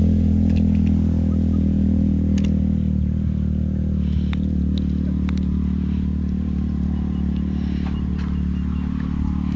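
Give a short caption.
A motor engine running steadily, slowly growing quieter.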